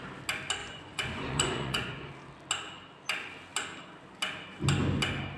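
Lift landing call button being pressed over and over: repeated sharp mechanical clicks, roughly two a second and unevenly spaced, some in quick pairs. A low rumble comes in near the end.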